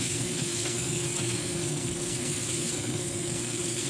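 A whole fish sizzling steadily in shallow oil in a stainless steel wok while a metal spatula turns it over, with light scrapes of the spatula on the pan near the start.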